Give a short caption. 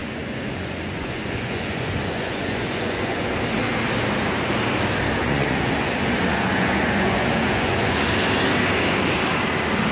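City street traffic noise, a steady rushing hum that grows slowly louder.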